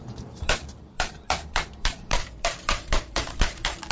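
A CRT television's glass screen being struck over and over, punching holes through the face glass: sharp cracking blows, a few faint clicks at first, then a steady run of about three to four blows a second.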